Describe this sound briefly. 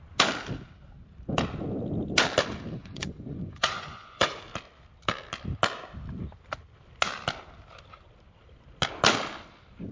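Shotguns firing again and again from several guns: dozens of sharp reports at irregular intervals, some close and loud, many fainter and further off, often two in quick succession.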